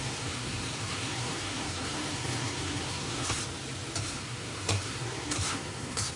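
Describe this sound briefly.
Bean sprouts and smoked duck sizzling in a wok with a steady hiss.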